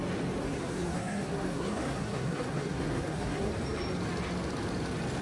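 Tomorrowland Transit Authority PeopleMover train rolling steadily along its elevated track, heard from aboard the open car as a constant rumble and rush with a low hum.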